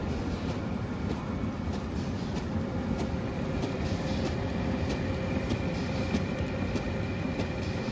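NFY-A800 automatic pre-coating film laminating machine running at speed: a steady mechanical rumble with a constant whine and a quick run of repeated clicks as sheets feed through the rollers and disc-knife slitter.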